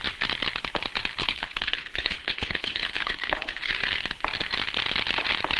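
Glass marbles pouring from a clear box onto a heap of marbles, a dense run of small clicks and clatter as they tumble against each other and settle.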